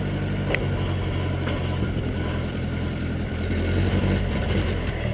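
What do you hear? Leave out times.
Massey Ferguson 202 Workbull tractor engine being cranked and catching, running steadily.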